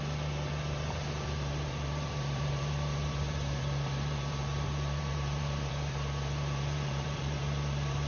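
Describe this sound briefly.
Engine of a compact loader with a manure scraper blade running steadily under load as it pushes slurry along a concrete floor.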